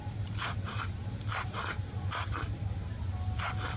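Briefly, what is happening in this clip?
Cleaver chopping a bunch of fresh herb leaves on a wooden cutting board.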